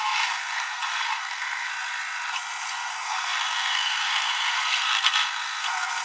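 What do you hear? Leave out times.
Milling machine end mill cutting into an aluminium block, hogging out a deep pocket, a steady busy machining noise.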